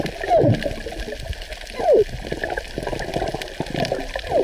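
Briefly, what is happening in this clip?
Muffled underwater sound of water moving around the camera, with bubbling and gurgling now and then.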